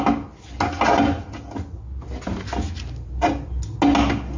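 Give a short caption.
Irregular knocks and clatter of hard parts being handled as one side of an air compressor is taken apart, some knocks ringing briefly, over a faint low hum.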